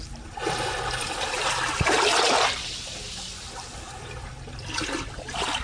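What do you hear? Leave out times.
Small waves lapping into shallow water at the shoreline.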